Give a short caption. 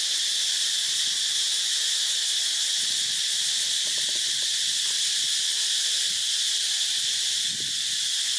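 A steady, loud chorus of insects making one continuous high drone that does not let up.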